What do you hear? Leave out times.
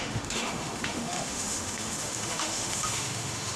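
Thai-style omelets frying in a large pan of hot oil, sizzling steadily, with a few clinks of the metal ladle and spatula against the pan as oil is spooned over them and they are turned.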